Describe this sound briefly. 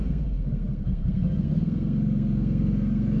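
Ducati Hypermotard's L-twin engine pulling the bike uphill, its pitch rising as it accelerates and falling as the throttle rolls off, over and over through the bends.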